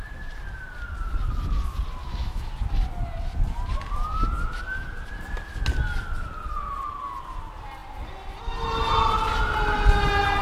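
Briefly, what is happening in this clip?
Emergency vehicle siren wailing.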